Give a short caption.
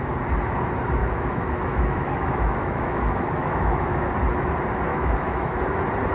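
Steady noise of multi-lane freeway traffic, tyres and engines blending into one continuous rush with low rumbles that rise and fall.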